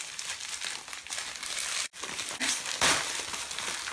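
Plastic mailer bag crinkling as it is handled and pulled open, with one loud, sharp crackle of the plastic about three seconds in.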